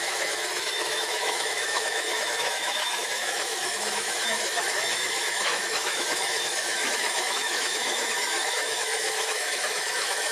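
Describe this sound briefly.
Electric mixer running steadily at a constant speed, beating butter to cream it for icing.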